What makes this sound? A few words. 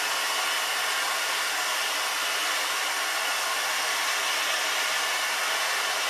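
vacuum cleaner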